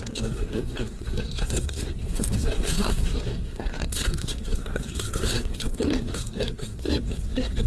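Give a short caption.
A person eating close to the microphone: biting and chewing with a steady run of quick wet mouth clicks and smacks.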